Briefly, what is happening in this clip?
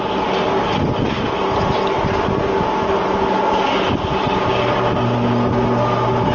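Four-head spiral scourer making machine running as it feeds stainless steel wire: a steady mechanical hum with irregular sharp knocks.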